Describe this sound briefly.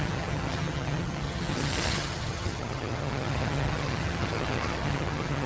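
Rough sea surging and breaking against rocks, with strong wind rumbling on the microphone.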